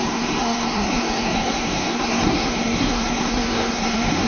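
Hercus CNC lathe spindle running at a steady speed with an aluminium workpiece clamped in its air chuck: an even machine whine with several fixed tones over a hiss.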